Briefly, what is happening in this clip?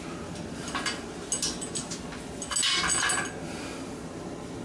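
Small scattered metal clicks and clinks as an Allen key turns screws into the joints of a metal tube stand.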